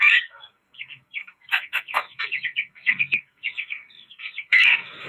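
Caged Psittacula parakeets (ringnecks and Alexandrines) squawking in a quick run of short, high calls, with a louder, rasping burst about four and a half seconds in.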